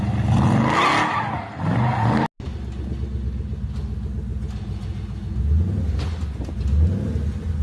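An engine revving hard with tyre squeal, in a smoky burnout, for the first two and a half seconds, then a sudden cut. After the cut, a 1970s Ford F-series pickup's engine runs low and steady as the truck rolls off, with two brief rises in revs.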